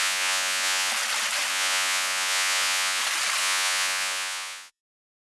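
Spring water spilling over a small rock ledge into a pool: a steady splashing rush that fades out quickly about four and a half seconds in.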